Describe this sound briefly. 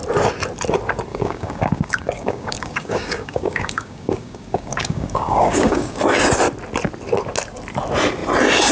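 Close-miked chewing and biting: a person eating spicy boneless chicken feet and glass noodles.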